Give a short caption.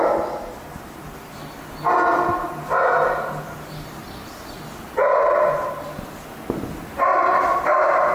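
Marker squeaking on a whiteboard as a word is written and underlined.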